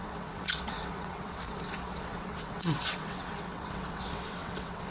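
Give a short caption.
A person chewing raw vegetable salad (shredded carrot and greens).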